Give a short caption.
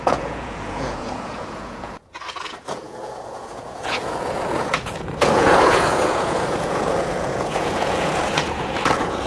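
Skateboard wheels rolling on pavement, with sharp clacks of the board hitting the ground scattered through.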